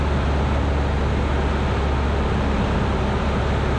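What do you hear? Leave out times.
A Cessna light aircraft's piston engine and propeller running steadily in flight, heard from inside the cockpit with a low drone and constant airflow noise.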